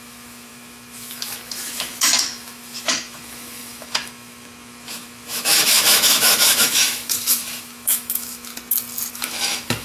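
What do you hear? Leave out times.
A steel chisel, clamped in a honing jig, is scraped back and forth across an extra-coarse diamond sharpening stone. First come a few light clicks.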